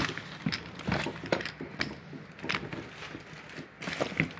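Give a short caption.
Clear plastic wrapping crinkling and rustling as a MIG welding torch and its coiled cable are handled in their cardboard box, with irregular sharp crackles.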